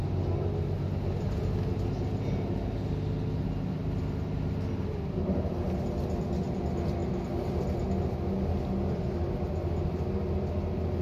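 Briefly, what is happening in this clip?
Inside a 2011 Gillig Advantage transit bus at speed.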